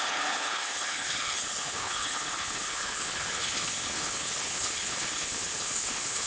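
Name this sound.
circular saw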